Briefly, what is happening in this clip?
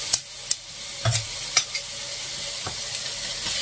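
Diced chicken breast sizzling steadily in hot oil in a frying pan.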